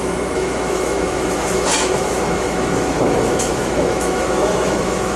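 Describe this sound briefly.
Steady room hum.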